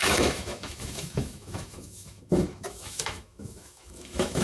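A tall cardboard shipping box being opened by hand. It starts with a loud tearing rip, then the top flaps are pulled open with cardboard scraping, a sharp knock about two and a half seconds in, and rustling near the end.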